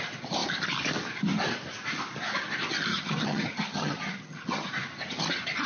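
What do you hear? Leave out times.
A dog panting in quick, irregular breaths.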